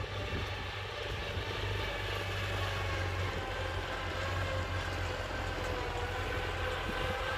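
Engine of a loaded tracked rice-hauling carrier running steadily as it crawls toward the listener, growing a little louder, its pitch drifting slowly.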